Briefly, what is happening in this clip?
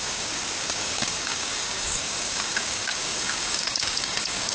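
Mushrooms and onions sizzling steadily in a pan on high heat as their released liquid steams off. A few light clicks.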